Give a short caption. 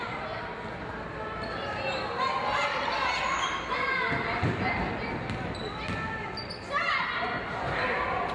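Basketball bouncing on a hardwood gym floor amid indistinct voices of players and spectators in a large reverberant gym.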